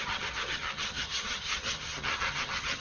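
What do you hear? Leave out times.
Hand sanding block rubbed back and forth over a painted wooden door in quick, even strokes, wearing through the fresh white paint to distress it.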